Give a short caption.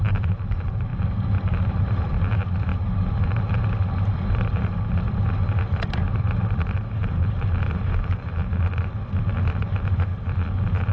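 Wind buffeting a GoPro camera's microphone, mixed with tyre and road noise, while a bicycle rides along. The result is a steady deep rumble whose loudness keeps fluttering.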